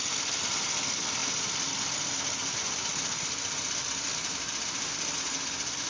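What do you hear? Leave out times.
Small gasoline engine of a Logmaster LM1 portable bandsaw mill running steadily at speed as the saw head travels along a log sawing boards, with a high whine from the band blade.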